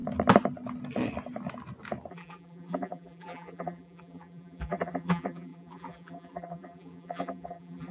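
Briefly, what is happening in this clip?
Handling noise from a plastic Dell laptop being screwed shut, turned over and set down with its lid opened: scattered clicks and taps.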